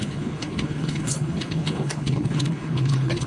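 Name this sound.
metal clinks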